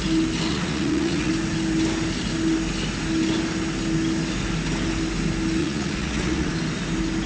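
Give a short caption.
Automatic Malabar (lachha) paratha machine running: its multi-tier conveyor belts and rollers make a steady mechanical hum with one held tone that pulses slightly.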